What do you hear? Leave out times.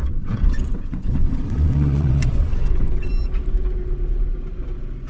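SUV engine running with a low rumble from the cabin while driving on a rough dirt track.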